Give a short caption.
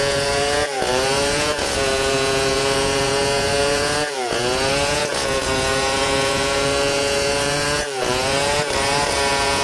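Large chainsaw running under load, rip-cutting lengthwise down a log freehand to mill it into planks.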